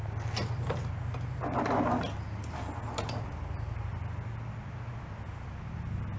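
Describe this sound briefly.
Handling noises as a push lawn mower is tipped onto its side over a drain pan to let excess oil out.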